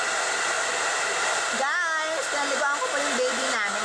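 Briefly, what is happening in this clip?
Hand-held hair dryer blowing on a long-haired dog's wet fur.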